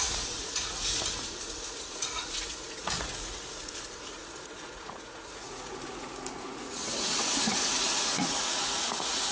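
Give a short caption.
Food frying in a hot pan: a few knocks of utensils on cookware.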